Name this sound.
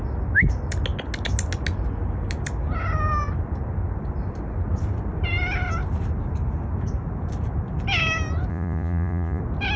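cat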